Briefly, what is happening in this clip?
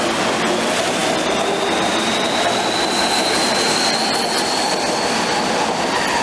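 Kobe Municipal Subway train pulling out along the platform, its wheels rumbling on the rails while the motor whine rises slowly in pitch as it accelerates.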